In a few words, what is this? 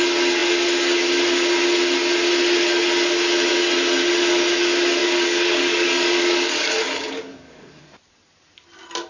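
power tool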